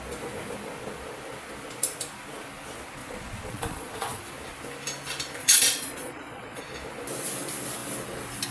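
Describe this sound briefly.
Metal towel-rack tubes being handled and fitted together by hand.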